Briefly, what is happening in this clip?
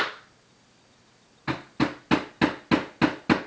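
Mallet strikes tapping a part into a stroller's frame.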